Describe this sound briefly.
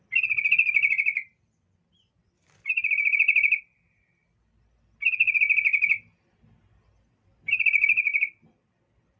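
Yellow-vented bulbul (trucukan) calling.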